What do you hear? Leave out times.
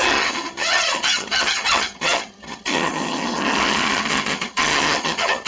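Felt-tip marker scrubbing back and forth on an inflated 5-inch round latex balloon while filling in black eyes: a squeaky, rasping rub of latex.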